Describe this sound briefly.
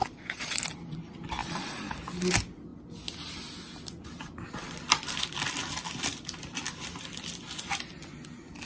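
Foil trading-card pack wrappers crinkling as the packs are handled, lifted out of a cardboard box and set down, with a few sharp taps.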